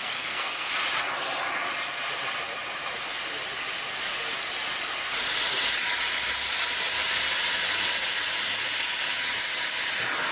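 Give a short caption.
Oxy-fuel cutting torch hissing steadily as it cuts through the steel of a steam locomotive, its hiss growing and easing a few times.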